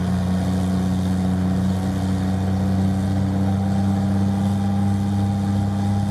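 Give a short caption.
Caterpillar wheel loader's diesel engine running steadily under load while it drives a Contant snowblower attachment that is throwing snow. It makes a constant deep hum with a steady higher whine above it.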